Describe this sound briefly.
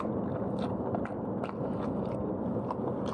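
Close-up chewing of pork leg meat, with wet mouth clicks and smacks at irregular intervals over a steady low background noise.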